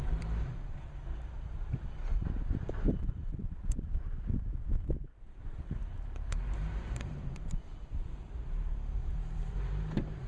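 Wind buffeting a handheld microphone: a steady low rumble, with a few small knocks and clicks and a short lull about four and a half seconds in.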